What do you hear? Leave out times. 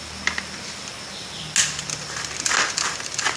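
A screwdriver working a terminal screw on a plastic electrical switchboard and a wire being pulled free of the terminal. Faint, scattered small clicks and taps, with a few sharper ticks.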